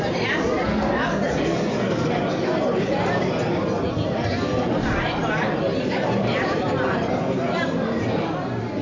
mainz, mombacher straße: portugiesisches vereinsheim u.d.p. - the city, the country & me: portuguese restaurant
portuguese restaurant of sports club U.D.P. (uniao desportiva portuguesa de mainz 1969), nice ambience and great food
the city, the country & me: october 16, 2010
Deutschland, 16 October, ~20:00